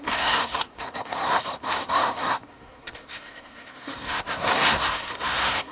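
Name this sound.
scraping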